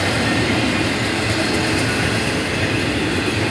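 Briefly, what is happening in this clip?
Double-stack intermodal freight train rolling steadily through a grade crossing, a constant rumble and rush of steel wheels on the rails, at about 20 mph.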